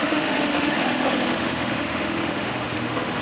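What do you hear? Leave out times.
Classic sports car engines running at low revs as the cars creep past, a steady engine note that eases slightly.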